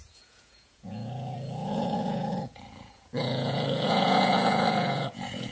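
Dog growling in long, low growls, the first starting about a second in, a second following after a short break, and a third beginning near the end. The growls are aimed at its own reflection in a mirror.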